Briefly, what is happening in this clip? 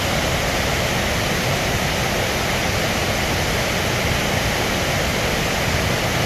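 Steady rush of a waterfall's falling water.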